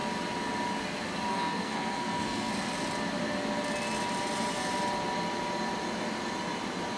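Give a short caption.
Narrow-gauge electric trains in a station: a steady high electrical whine with a low hum underneath from a standing electric locomotive.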